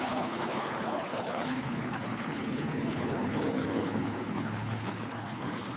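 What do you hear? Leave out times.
Road traffic on a busy multi-lane street: a steady wash of engine and tyre noise.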